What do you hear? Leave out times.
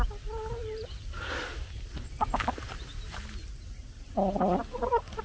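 Hens clucking as they forage and peck.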